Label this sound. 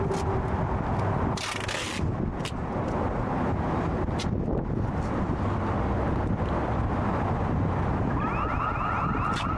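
duct tape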